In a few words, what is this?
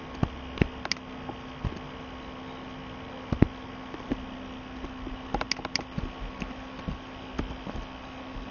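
machine hum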